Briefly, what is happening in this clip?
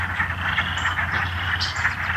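Chorus of many frogs calling together in early spring: a dense, steady pulsing din with many short rising peeps repeating over it.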